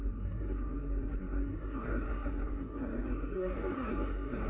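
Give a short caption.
Mitsubishi Lancer Evolution X race car's turbocharged four-cylinder engine heard from inside the cabin at racing speed, its pitch climbing repeatedly and dropping back at each gear change, over a steady low rumble.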